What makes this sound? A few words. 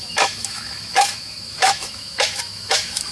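wood chopping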